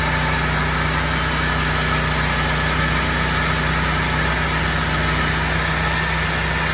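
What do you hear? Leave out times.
An engine idling steadily: an even drone that holds one pitch.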